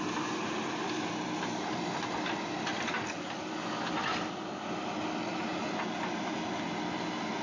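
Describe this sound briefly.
JCB 3DX backhoe loader's diesel engine running steadily under load while the backhoe digs.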